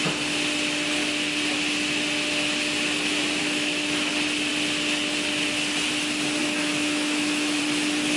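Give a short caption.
CNC wood panel saw running: a steady, loud machine noise with a constant hum.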